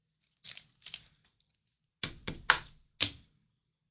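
Trading cards being handled: a few short slides and taps of cards and card sleeves against each other and the table, with a closer cluster of taps past the halfway point.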